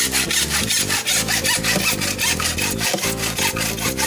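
Hacksaw cutting through the pipe on top of a sprinkler pump, with steady back-and-forth scraping strokes.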